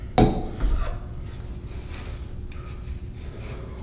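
Toiletry bottles being handled on a bathroom counter: one sharp clack about half a second in, then quieter knocks and handling noises.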